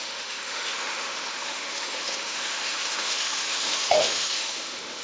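Chopped raw chicken thigh sizzling in hot rendered chicken fat in a wok, the sizzle starting suddenly as the meat goes in. A short knock about three and a half seconds in.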